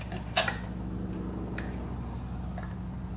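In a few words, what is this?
engine cover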